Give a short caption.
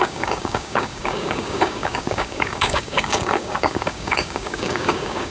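Close-miked eating sounds.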